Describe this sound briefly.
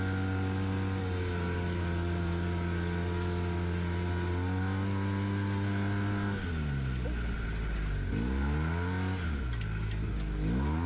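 Arctic Cat Wildcat Trail 700 side-by-side's single-cylinder engine heard from the cab.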